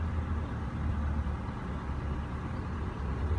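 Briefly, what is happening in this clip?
Low, uneven rumble of wind buffeting the microphone outdoors, swelling and easing.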